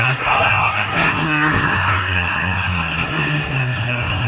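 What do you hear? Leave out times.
Several demolition derby cars' engines running and revving at once, their pitch rising and falling, with voices over them.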